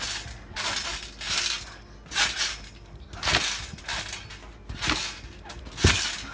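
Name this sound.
trampoline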